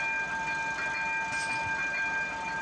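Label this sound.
crossing bell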